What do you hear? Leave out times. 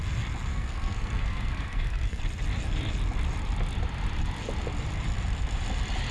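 Steady wind rumble on the microphone and road traffic passing on the bridge, with a few faint ticks from the fishing reel as it is cranked in.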